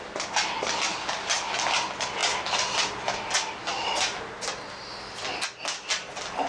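A Belgian Malinois's claws clicking on a hard floor as she walks about, a few sharp, irregular clicks a second.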